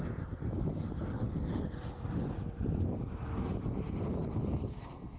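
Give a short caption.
Jet engines of a Boeing 747 freighter on the ground: a continuous rumble with a faint steady whine.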